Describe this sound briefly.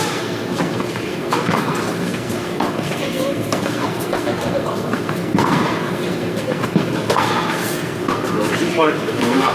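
Tennis balls being struck with rackets and bouncing on an indoor court: sharp pops at irregular intervals that echo in a large hall, with voices in the background.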